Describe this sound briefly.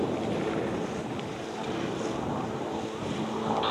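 Wind rushing on the camcorder microphone, with faint, distant pitched calls, likely spectators' voices, through most of it.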